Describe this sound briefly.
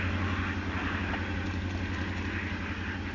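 Diesel locomotive horn sounding for a grade crossing.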